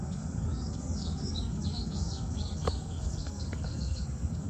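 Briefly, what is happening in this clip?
Summer evening farm ambience: a steady chorus of insects.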